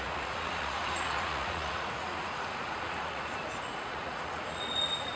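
Steady noise of a moving vehicle, with a brief high squeal about four and a half seconds in.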